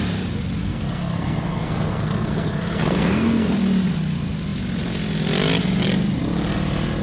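ATV engine revving up and easing off as the quad is ridden over dirt mounds on a trail, its pitch rising and falling several times.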